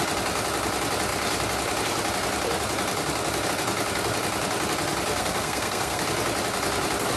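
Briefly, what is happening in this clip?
CNY E900 computerized embroidery machine stitching steadily, a continuous fast clatter of the needle bar. It is running a test embroidery after its mainboard was replaced.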